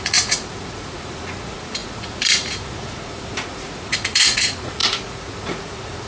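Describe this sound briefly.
Small metal screws and brass standoffs clicking and clinking as they are picked up and set down on a cutting mat and handled against a circuit board: scattered light clicks.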